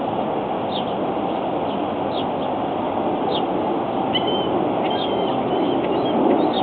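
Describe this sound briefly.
Small birds chirping.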